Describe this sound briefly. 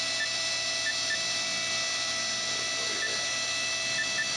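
Haas VF2 vertical machining center's 7,500 rpm spindle running at high speed with a steady multi-tone whine.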